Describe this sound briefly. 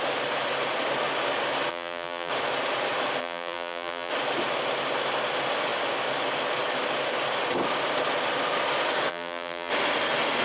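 Road noise of a Jeep Wrangler LJ driving, heard from under the front axle beside the turning tyre.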